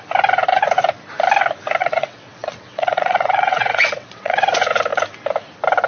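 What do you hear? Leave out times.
Least weasel (Mustela nivalis) giving rapid trilling calls in a string of short bursts with brief gaps between them.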